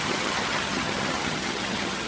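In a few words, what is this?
background noise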